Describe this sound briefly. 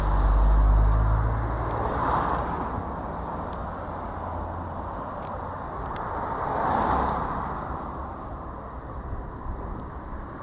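Street traffic noise: a steady rumble of car engines.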